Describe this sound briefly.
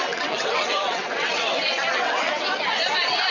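Crowd chatter: many people talking at once in a street gathering, with no one voice standing out.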